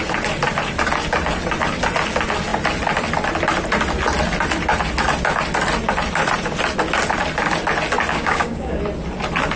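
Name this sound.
stirring stick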